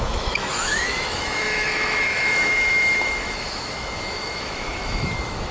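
Electric motor and propeller of a small RC airplane in flight: a whine that rises in pitch about half a second in as the motor speeds up, then holds steady. Wind noise on the microphone is heard at the start.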